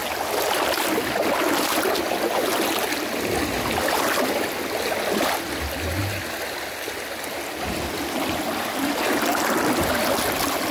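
Shallow creek water running and rippling over a gravel and rock bed, with a few sloshing splashes from wading through it.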